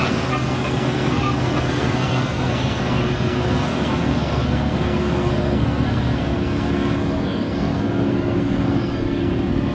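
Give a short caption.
Wind and small waves lapping on a shallow flat.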